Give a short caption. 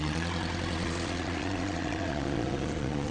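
Military Land Rover Series engine running at low revs as the vehicle crawls over a rutted off-road track, the engine note rising and falling a little with the throttle.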